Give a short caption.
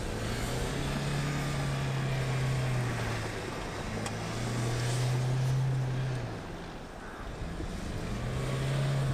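Mahindra Thar 4x4's engine revving hard as it slides across loose, dusty dirt, with tyre and dirt-spray noise.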